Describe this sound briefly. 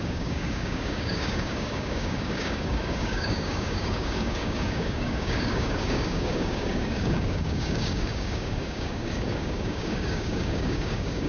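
Freight train of covered hoppers, tank cars and boxcars rolling past close by, its steel wheels making a steady, loud rumble and clatter on the rails.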